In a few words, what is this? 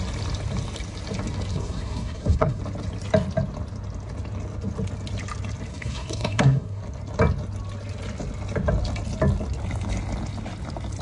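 pouring water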